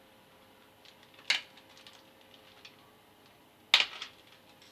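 Hands handling a baked pumpkin tortita and tearing it in half: two short crackling rustles, about one and a half seconds in and again about four seconds in, with a few faint ticks between.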